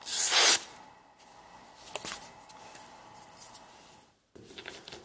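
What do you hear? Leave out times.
Kiridashi knife slicing through sheets of paper to test its freshly honed edge: a series of crisp tearing slices.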